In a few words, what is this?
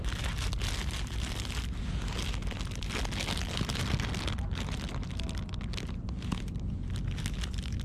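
plastic wrapper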